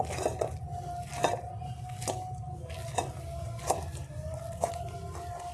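Hands kneading spinach luchi dough in a stainless steel bowl: soft pressing and folding with irregular short knocks and taps against the steel, roughly one every half second to a second.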